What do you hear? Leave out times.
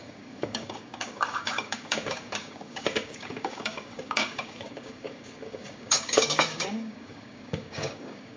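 A spoon clinking and scraping against a measuring jug as it stirs a soy-sauce, pineapple-juice and pepper marinade.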